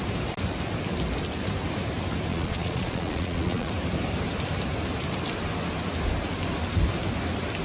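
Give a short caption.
Heavy rain pouring down, a dense steady hiss.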